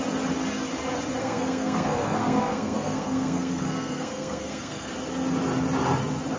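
Automatic pipe-cutting circular saw machine running with a steady motor hum, swelling slightly about two seconds in and again near the end.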